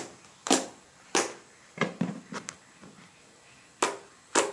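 Thick white slime squeezed and poked by hand, giving a string of sharp, wet pops and squelches, about eight of them at irregular intervals.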